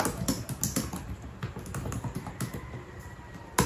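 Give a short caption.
Typing on an HP ProBook laptop's keyboard: a quick, irregular run of key clicks broken by brief pauses.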